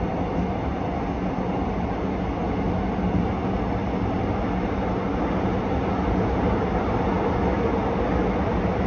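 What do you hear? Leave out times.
Running noise inside a Gyeongui–Jungang Line electric multiple-unit passenger car: a continuous rumble of wheels on rail with a steady hum, growing steadily louder.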